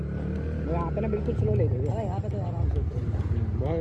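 Motorcycle engine running steadily as the bike rides along at low speed, with a man talking over it.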